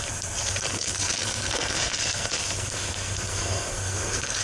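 Plastic parts bags crinkling and rustling in the hands, with scattered small clicks and crackles.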